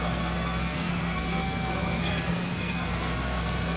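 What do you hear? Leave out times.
Flatbed tow truck's engine and hydraulic winch running under load as the winch drags a pickup up the tilted bed: a steady hum over a deep rumble, with a whine that wavers up and down in pitch.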